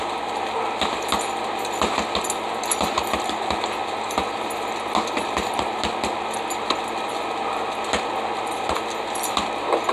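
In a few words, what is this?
punching bag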